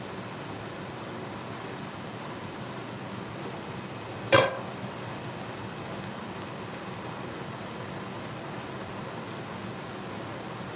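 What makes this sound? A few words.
cooking pot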